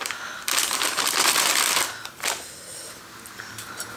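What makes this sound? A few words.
plastic packet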